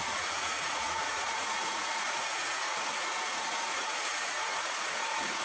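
Hand-held hair dryer with a diffuser attachment running steadily, a constant rush of air with a faint high whine, as it is worked through wet curly hair.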